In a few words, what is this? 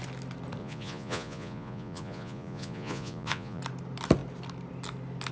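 plastic bag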